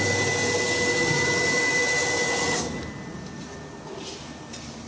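CNC router spindle drilling into aluminium: a loud steady whine with a hissing cutting noise that drops away about two and a half seconds in, leaving a fainter whine. A short sharp click near the end.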